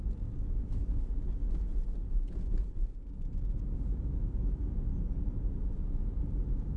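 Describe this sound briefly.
Steady low rumble of a car driving at road speed, heard from inside the cabin.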